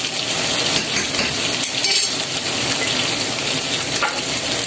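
Cubes of pork frying in hot olive oil in a frying pan on full heat: a steady sizzle.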